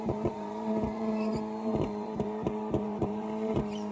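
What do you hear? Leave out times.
Car engine held at high revs in a burnout, its spinning tyres squealing on the asphalt. The engine note stays at a steady pitch with rapid stutters and dips briefly a few times.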